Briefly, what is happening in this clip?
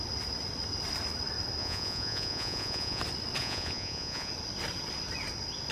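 Forest ambience: insects keep up a steady high-pitched drone.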